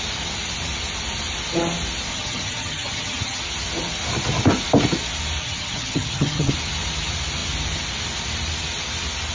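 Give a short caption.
A steady hiss with a few sharp knocks of bricks and hand tools being handled on a plywood workbench.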